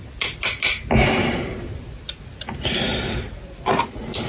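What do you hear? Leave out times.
Small metal clicks of steel tweezers working in the pin chambers of a pin-tumbler lock plug as it is gutted.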